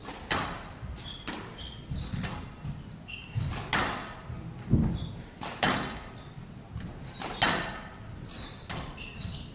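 Squash rally: the ball cracks off the rackets and the court walls, a sharp echoing hit about once a second, with short high squeaks of players' shoes on the court floor in between.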